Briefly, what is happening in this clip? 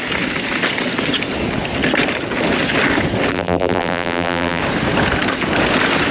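Mountain bike running fast down a dirt downhill trail: tyres rolling over dirt, with the chain and frame rattling and many sharp knocks over bumps, and wind buffeting the microphone.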